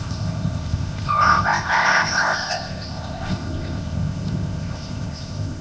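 A rooster crowing once, starting about one and a half seconds in and lasting about a second and a half.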